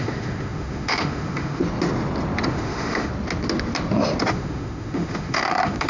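Plastic zip tie being pulled tight around a corrugated vacuum-cleaner hose, its ratchet clicking, with scattered ticks and knocks of the plastic hose and bucket being handled and a denser burst of clicks near the end.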